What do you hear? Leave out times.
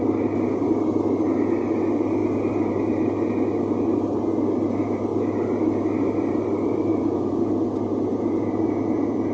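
Steady drone of a turboprop airliner's engines and propellers heard from inside the cabin, with the landing gear down on approach to land.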